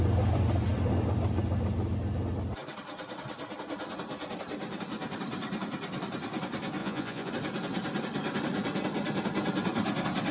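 Remote-control toy trains running on plastic track. There is a steady low motor hum for about three seconds, then, after a sudden change, a fast, even rattle of small clicks from the wheels and motor on the track.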